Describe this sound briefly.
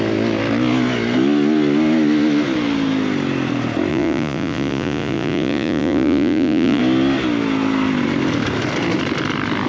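Dirt bike engine, heard from a camera mounted on the bike, revving up and falling back over and over as it is ridden around a motocross track, its pitch rising on the throttle and dropping off into turns and jumps.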